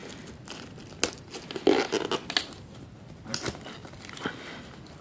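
Plastic shrink-wrap being picked at, torn and peeled off a steelbook Blu-ray case: irregular crinkling and crackling with sharp snaps, in clusters about one, one and a half to two and a half and three and a half seconds in.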